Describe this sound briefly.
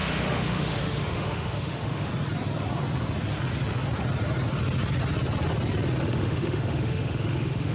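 An engine running steadily, giving a constant low drone.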